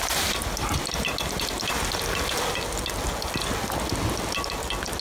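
Hot oil in a frying pan on a small wood-burning stove, faint and irregular popping and crackling throughout.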